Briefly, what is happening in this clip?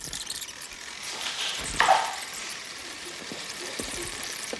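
Reel-to-reel tape deck being worked by hand: a steady whirring hiss of tape spooling.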